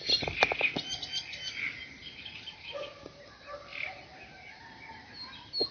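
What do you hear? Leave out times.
Small birds singing in three bursts of quick repeated notes, with a few separate chirps between them.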